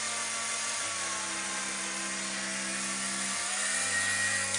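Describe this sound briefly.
Cordless power drill running steadily as a 1 mm bit drills a pilot hole into a hardwood rifle stock, its pitch wavering a little now and then.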